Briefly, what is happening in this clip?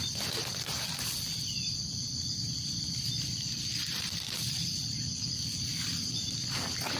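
A clump of paragis grass being pulled up by hand out of stony soil: roots tearing and dry stems rustling in a few short crackles, over a steady high-pitched chorus of insects.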